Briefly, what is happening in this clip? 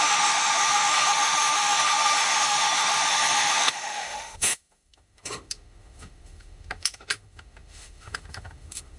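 Milling machine with a small end mill cutting bronze slider shoes.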